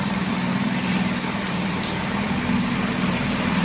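A steady low background hum with faint hiss, unchanging throughout.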